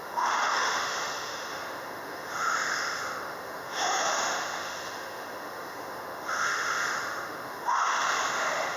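A man breathing hard and slowly while holding a plank with every muscle braced: five loud breaths, in and out, spaced about two seconds apart. The strongest ones start sharply and fade away.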